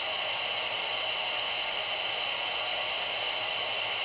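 Steady loud static hiss from a CB radio tuned to channel 22 AM, an open signal carrying only noise and no voice.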